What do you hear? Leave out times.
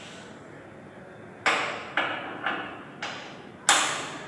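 Five sharp clacks, each dying away quickly, as hydraulic hose quick-coupling fittings are handled at a hydraulic trainer panel.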